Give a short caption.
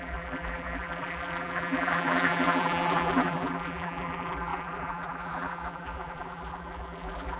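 Jet airliner engines.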